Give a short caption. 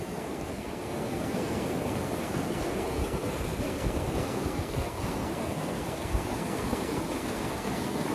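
Whitewater rapids of a small mountain river rushing steadily over boulders.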